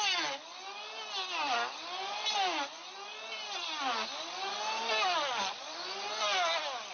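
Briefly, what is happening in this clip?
Electric hand planer shaving down an overgrown draft horse hoof in repeated passes.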